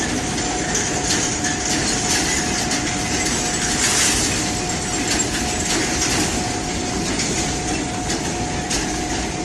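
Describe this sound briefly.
Empty narrow-gauge sugar-cane wagons rolling past close by, their wheels clicking over the rail joints over a loud, steady rumble. A steady high tone sounds over it throughout.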